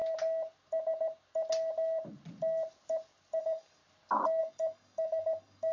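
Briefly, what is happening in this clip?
Morse code (CW) tones from an amateur radio transceiver's speaker, a keyed beep of about 600 Hz over band static.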